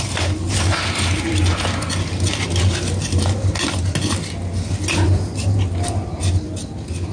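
Soil being worked in around a potted seedling by hand and with a small garden trowel: scattered light scrapes and clicks, over a steady low hum.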